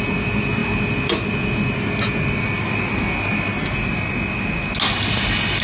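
Two sharp clicks about four seconds apart, the first a little over a second in, over a steady machine hum with a faint high whine.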